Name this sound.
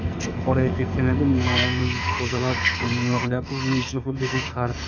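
aerosol spray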